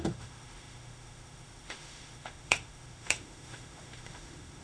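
Finger snaps: one right at the start and two more, about half a second apart, a little past the middle, over faint room tone.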